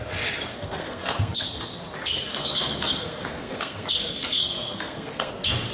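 Table tennis balls ticking on tables and bats: irregular sharp clicks, as balls bounce at this table and neighbouring ones.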